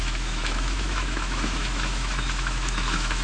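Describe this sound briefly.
Dump truck running under way, a loud continuous mechanical noise.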